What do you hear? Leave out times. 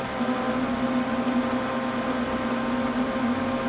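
Countertop blender motor running steadily with a humming whir, blending soaked dried peppers into a thick paste as a tamper pushes the mix down onto the blades.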